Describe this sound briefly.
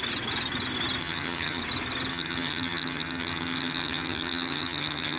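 Massey Ferguson 241 tractor's three-cylinder diesel engine running steadily while driving, heard through an aftermarket "turbo" silencer on its upright exhaust pipe. A loud, even drone with a high whine held above it.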